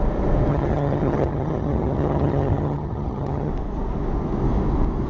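R142 subway train running, heard from inside the car: a steady rumble of wheels on the rails with no pauses or distinct events.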